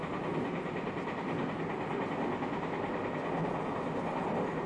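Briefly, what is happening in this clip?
Inside KuMoHa 221-70, the motor car of a JR West 221 series electric multiple unit, while the train runs on the line: a steady rumble from the wheels on the rails, with a few knocks from the wheels over rail joints.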